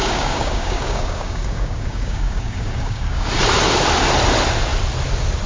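Steady low rumble of wind and ocean surf. A louder rush of noise swells in about three seconds in and fades after about a second.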